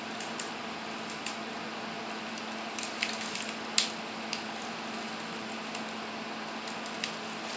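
Steady background hiss with a faint low hum, broken by a handful of short sharp cracks, the loudest about three and a half seconds in: twigs and branches of a hung-up cedar snapping as the tree is pulled down with a rope.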